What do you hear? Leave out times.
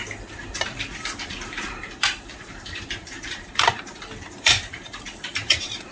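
Scattered light clicks and taps of metal parts as the perforated metal Wi-Fi antenna cover of a 2012 Mac Mini is lifted off and laid down, with a screwdriver in hand; about seven short clicks with quiet between them.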